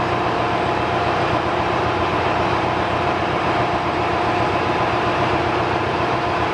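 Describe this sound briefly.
Steady, loud drone of engine-room machinery, the running marine diesel generators and ventilation, with a steady whine on top.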